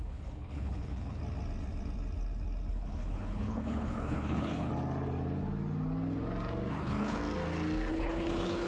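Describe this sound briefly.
Pickup truck's engine revving up and down hard as it spins donuts.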